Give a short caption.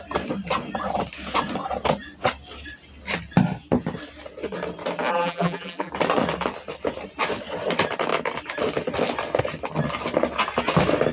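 Fingers picking and peeling clear packing tape off a cardboard box and handling the cardboard: irregular scratching, crinkling and tapping, over a steady high hiss.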